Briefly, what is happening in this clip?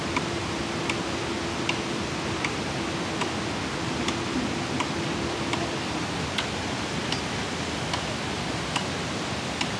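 Steady rushing noise of a swollen, flooding river.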